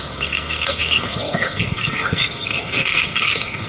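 Frogs and birds calling from the reeds around a pond at dawn, a steady run of short chirps and croaks. A sharp click sounds about a second in, and a knock comes at the very end.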